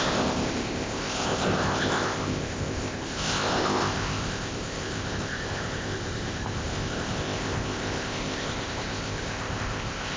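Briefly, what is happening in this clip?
Small waves breaking on a sandy beach and washing up the shore.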